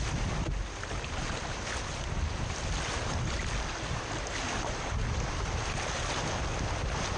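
Choppy whitewater rushing and slapping against a kayak's hull, with many short splashes, and wind buffeting the microphone in a low rumble.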